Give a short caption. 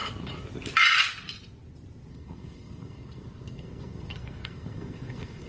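Pet food bowl clinking as it is set into a wrought-iron bowl stand.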